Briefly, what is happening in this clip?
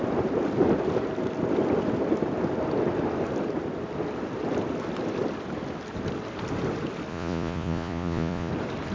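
Airbus A350-900's Rolls-Royce Trent XWB jet engines running during the landing rollout, a steady distant rumble with faint tones that come and go, mixed with wind buffeting the microphone.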